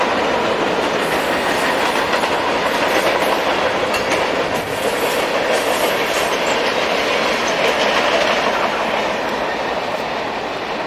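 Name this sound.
freight train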